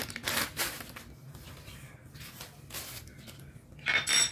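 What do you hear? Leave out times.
Plastic bag rustling as a new steel inner tie rod (rack end) is unwrapped.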